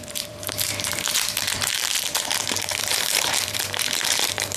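Thin clear plastic bag crinkling as hands handle and unwrap it, a dense run of quick, irregular crackles.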